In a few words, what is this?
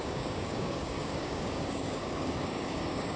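combine harvester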